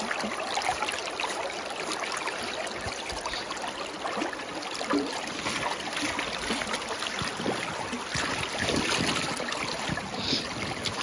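Shallow creek running steadily over rocks and around a deer carcass lying in it, with a few short splashes and knocks, the sharpest about eight seconds in.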